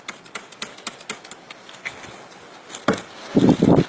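Hands working lumps of animal fat on a marble slab: faint light taps and ticks, about three a second, then a short run of louder muffled sounds about three seconds in.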